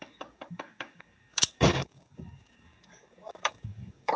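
Light clicking at a computer: several quick clicks in the first second, a louder click and a brief burst near two seconds, and a few more clicks near the end.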